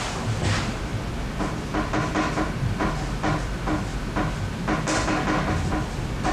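Painting supplies being handled on a table: a string of light knocks and clicks, the sharpest about four and a half seconds in.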